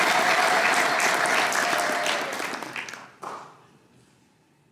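Audience applauding in a hall. The clapping thins out and stops about three and a half seconds in.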